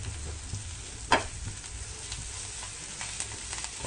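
A tadka of onion, tomato and spices with fresh coriander leaves sizzling steadily in a nonstick frying pan as a silicone spatula stirs it, with one sharp tap about a second in.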